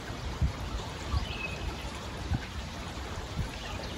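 Shallow creek running over rocks, a steady burbling water sound, with a few soft low bumps.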